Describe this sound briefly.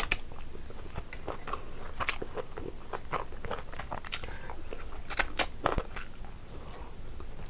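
Close-miked chewing with many short, sharp, wet mouth clicks: a person eating rice and meat curry by hand.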